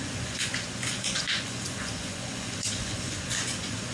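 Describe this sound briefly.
Small plastic building blocks clicking and tapping as they are handled and pressed together, a few separate sharp clicks.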